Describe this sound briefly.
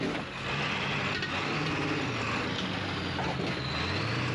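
Off-road truck engine revving up and down under load as it crawls, with a few sharp knocks.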